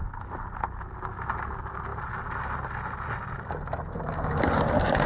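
Daihatsu Sportrak 4x4 driving slowly over loose gravel: low engine rumble with tyres crunching on the stones. It gets louder as it comes close near the end, with a few sharp crunches.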